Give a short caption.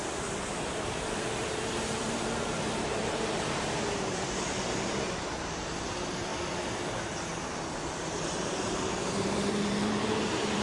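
Street traffic: a steady wash of passing vehicles, with engines rising and falling in pitch several times as they pull away and slow down.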